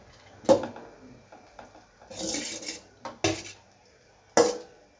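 Cooked rice being tipped from a stainless steel plate into a frying pan: the plate knocks against the pan with three sharp metallic clanks, the last the loudest, and a short scraping rustle of rice sliding off the plate in between.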